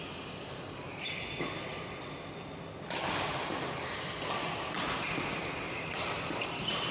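Badminton play on an indoor court: sharp racket strikes on the shuttlecock at uneven intervals, the loudest about two and a half seconds in, with short high squeaks from court shoes on the mat.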